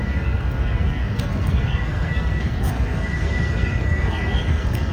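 Outdoor background noise: a steady low rumble with a few faint bird-like chirps and a thin, steady high-pitched tone.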